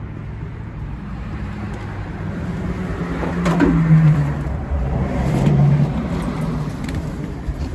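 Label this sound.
car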